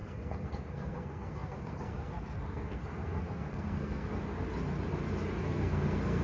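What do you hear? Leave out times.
A Great Dane panting after rough play.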